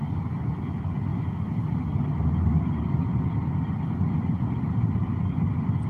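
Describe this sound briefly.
Road and engine noise of a moving Toyota car heard from inside its cabin: a steady low rumble of tyres and engine while driving in traffic.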